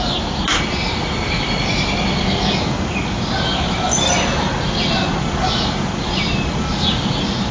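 A single sharp click about a second in as the Canarm 56-inch industrial ceiling fan is switched on, then the fan spinning up with only a faint steady hum. Birds chirp repeatedly over it.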